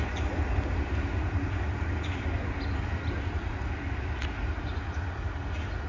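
Low, steady rumble of a receding ballast train running far down the line, with a few faint clicks.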